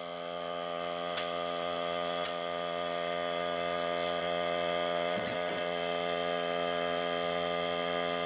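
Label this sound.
air compressor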